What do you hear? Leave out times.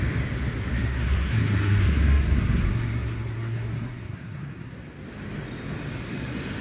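Low rumble of a passing vehicle that swells and fades.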